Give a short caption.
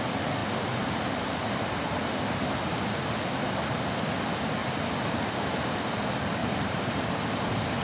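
Whitewater rapids of a small river rushing over and between boulders: a steady, even rush of water.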